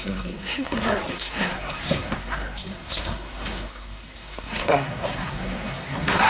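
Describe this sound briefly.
Muffled voices in the background while a beagle digs and noses at a blanket on a bed, with soft rustling and scratching of the fabric.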